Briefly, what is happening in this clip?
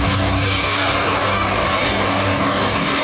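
Heavy diesel dump truck engine running under load, heard from inside the cab.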